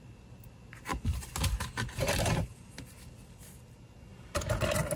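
Hand rummaging through a wooden box of costume jewelry: metal brooches and pieces clinking and rustling against each other, in two short bouts of handling.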